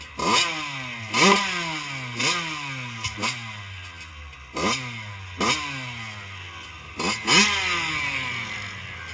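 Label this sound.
dirt bike engine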